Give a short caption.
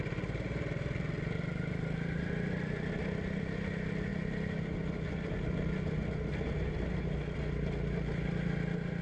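Quarter midget race car's small engine running steadily on track, heard from on board the car, its pitch rising and falling gently as it laps.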